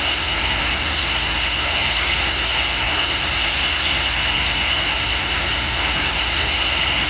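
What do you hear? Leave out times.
Aircraft in level flight: a steady, unbroken engine and wind noise with a strong high hum.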